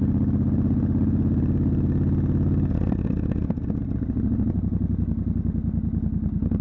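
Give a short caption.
Triumph Scrambler 1200 XC's 1200 cc parallel-twin engine under way in city riding, its pitch climbing and dropping again and again as the bike accelerates through the gears and rolls off the throttle.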